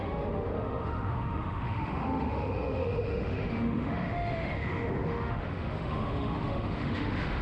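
Expedition Everest roller coaster train rumbling along its track through a dark tunnel, with long, high, gliding tones rising and falling over the rumble.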